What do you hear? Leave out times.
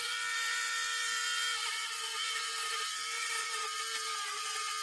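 Pen-sized mini rotary tool (mini Dremel) running at high speed as it grinds the last glass off an iPhone 12 frame: a steady whine that sags slightly in pitch under load.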